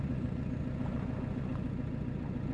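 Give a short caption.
Narrowboat's engine running steadily under way.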